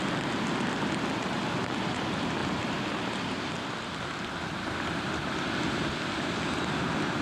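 Steady rain and wind on the microphone, a dense even rushing hiss with faint scattered ticks of drops.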